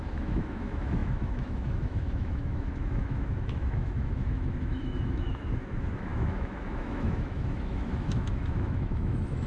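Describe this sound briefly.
Steady wind rumble on the microphone and tyre noise from an e-bike riding along a path.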